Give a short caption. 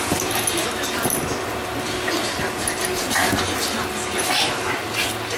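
Two small dogs play-fighting, with short dog vocal sounds throughout.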